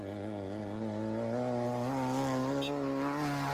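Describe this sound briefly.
Class 5-1600 Baja Bug race cars' air-cooled VW flat-four engines revving hard as they pass close by.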